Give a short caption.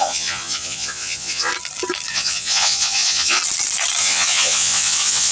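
Drumstick pods and potato wedges sizzling in hot oil in a kadhai while a wooden spatula stirs them.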